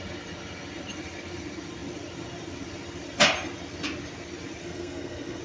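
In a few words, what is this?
machinery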